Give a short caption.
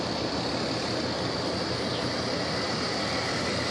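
Steady low engine drone of a large container ship passing close, under a constant rushing noise.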